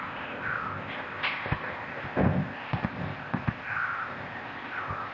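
Thick homemade liquid soap poured slowly from a mixer jar into a plastic hand-wash bottle: a quiet pour, with a few light clicks and taps in the middle as the jar's rim touches the bottle neck.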